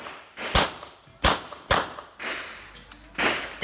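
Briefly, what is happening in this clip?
A string of gunshots, about two dozen in all, fired mostly in quick pairs with short pauses between the pairs, each shot ringing out briefly.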